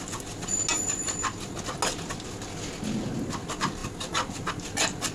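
A flat spatula stirring whole spices frying in hot mustard oil in an aluminium kadai: scattered light scrapes and taps of the spatula on the metal pan over a faint sizzle.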